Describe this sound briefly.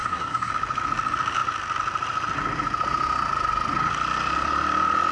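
Motorcycle engine running at road speed with wind rushing past, carrying a steady high whine.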